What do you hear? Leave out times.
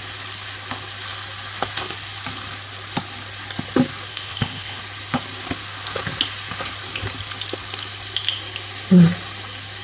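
Small battered shrimp fritters frying in oil: a steady soft sizzle dotted with little pops and crackles. A few sharp knocks sound over it.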